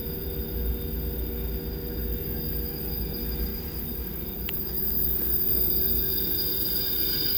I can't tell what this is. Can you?
Soundscapes > Indoors
Women’s Bathroom in SAC Basement
Loud as hell bathroom in the basement of one of the buildings on my campus. There was also a freaky crack in the wall. Works best if you turn it up.
bathroom, drone